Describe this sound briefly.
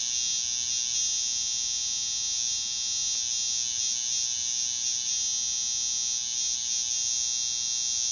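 Electric hair clippers running with a loud, steady high-pitched buzz during a haircut.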